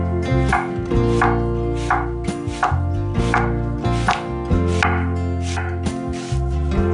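A kitchen knife slicing a peeled onion half into thin half rings on an end-grain wooden cutting board, each cut ending in a crisp knock of the blade on the wood. The strokes come at an even pace of about three every two seconds, around ten in all.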